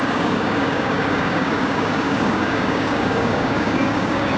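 Large diesel engine of a Cat 6015B hydraulic mining excavator running steadily under load while it dumps sand into a dump truck.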